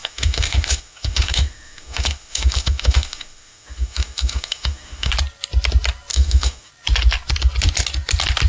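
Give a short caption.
Fast typing on a computer keyboard: dense runs of key clicks.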